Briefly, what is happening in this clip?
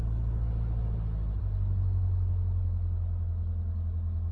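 Cessna 152's Lycoming O-235 four-cylinder aero engine being started. After a faint steady hum.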